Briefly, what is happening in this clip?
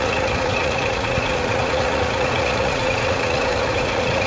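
JNR KiHa 65 diesel railcar idling at a platform.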